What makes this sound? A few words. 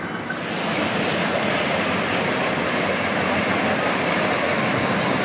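traffic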